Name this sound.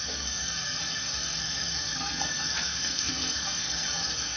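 running water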